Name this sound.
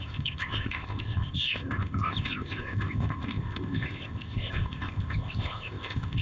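chickens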